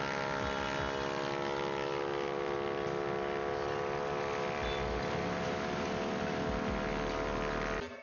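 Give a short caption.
Drag-tuned Yamaha Mio motorcycle engine, very loud, running at a low steady note.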